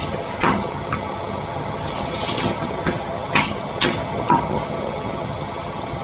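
A handful of short, sharp clicks and taps spread over a few seconds, with a faint scratchy stretch in between: a rotary quilting cutter and foam-backed rubber stamp pieces being handled and set down on a cutting mat, over a steady background hiss.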